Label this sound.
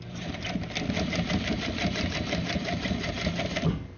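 sewing machine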